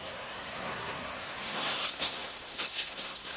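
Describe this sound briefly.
Waves washing in on a shingle beach, with wind on the microphone.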